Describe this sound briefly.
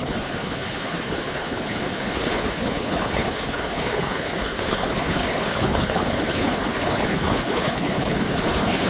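Heavy typhoon swell breaking and washing over coastal rocks: a continuous rushing wash of surf that grows steadily louder.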